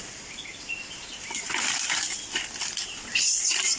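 Rustling and crackling of grass, leaves and dry twigs as a bicycle is pushed through dense forest undergrowth, in a run of short bursts starting about one and a half seconds in.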